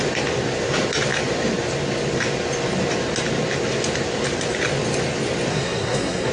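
Light, irregular clicks and taps of centrifugal clutch parts being handled and fitted together by hand, with the bearing being pushed into the clutch shoe assembly. There are about a dozen small clicks, spread unevenly, over a faint steady hum.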